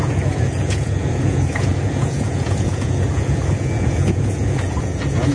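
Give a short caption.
Small boat engine running steadily at idle, an even low drone, with a few light clicks as the cast net is handled.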